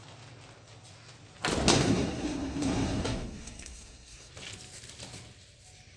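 Lakha fantail pigeons cooing, with a sudden loud burst about one and a half seconds in that lasts about a second and a half.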